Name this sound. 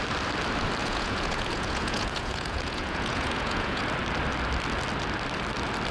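rain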